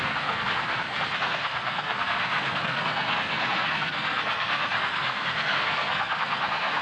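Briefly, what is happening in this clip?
Fairey Rotodyne's rotor tip jets running, lit for vertical flight as it hovers and comes down: a loud, steady, harsh rushing noise with a fast flutter from the turning rotor.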